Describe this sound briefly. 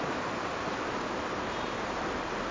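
A steady, loud hiss of rushing air that holds level throughout, with no pitch and no breaks.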